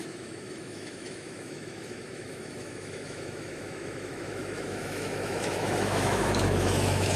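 A motor vehicle's engine passing by: a low, steady hum that grows louder to a peak about six and a half seconds in, then fades.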